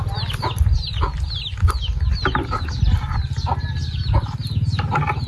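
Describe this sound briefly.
Chickens clucking, short calls one after another.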